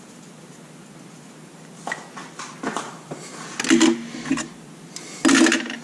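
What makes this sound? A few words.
cordless drill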